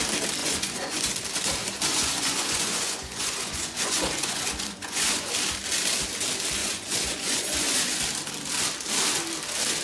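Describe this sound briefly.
Gift wrapping paper being ripped and crumpled by hand, many short tearing and rustling sounds one after another.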